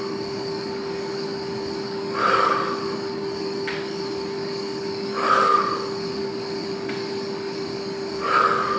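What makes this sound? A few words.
breathing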